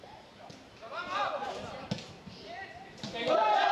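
Shouting voices of players and spectators at an outdoor football match, with a single thud about two seconds in. Near the end the voices swell suddenly into loud crowd shouting as play reaches the goalmouth.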